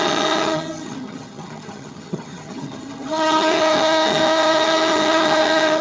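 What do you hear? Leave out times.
Chicago, North Shore & Milwaukee interurban car 251 running along the rails, heard from inside the car with a steady rumble and clickety-clack.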